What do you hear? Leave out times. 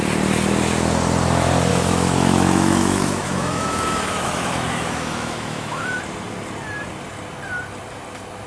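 Airbus A320 jet engines passing close by on landing approach.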